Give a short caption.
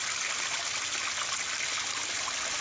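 Small garden-pond waterfall spilling over stacked rocks into the pond: a steady splashing trickle.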